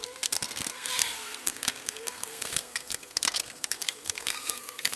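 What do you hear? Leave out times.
Steel stand parts of a bandsaw being handled and bolted together: a dense run of light metallic clicks, clanks and rattles as legs, braces, bolts and spanners are picked up and fitted, over a steady low hum.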